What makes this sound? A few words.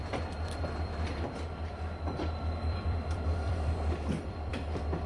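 diesel locomotive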